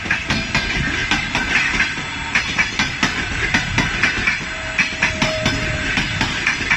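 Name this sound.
passenger train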